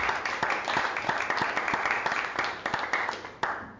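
Audience applauding at the close of a talk, a dense clapping that thins out and dies away near the end, with one last clap about three and a half seconds in.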